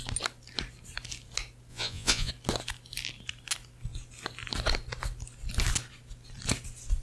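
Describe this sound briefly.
A glass Burberry perfume bottle and its cap handled close to a microphone: irregular taps, clicks and scratching of nails and cap on the glass.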